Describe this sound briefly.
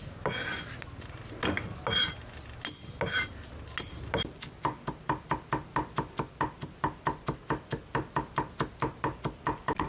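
A cleaver chopping garlic on a thick wooden chopping block.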